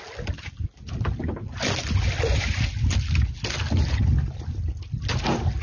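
Strong gusting wind buffeting the microphone, mixed with waves sloshing against the hull of a small outrigger fishing boat. The gusting builds about half a second in.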